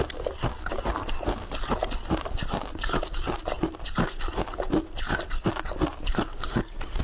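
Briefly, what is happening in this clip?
Crushed ice being bitten and chewed close to the microphone: rapid, continuous crunching and crackling of the ice shards.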